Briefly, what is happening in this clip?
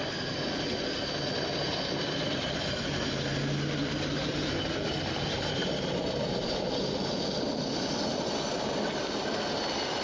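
CSX hi-rail pickup truck rolling along the track on its rail guide wheels, engine running and wheels rumbling on the rails.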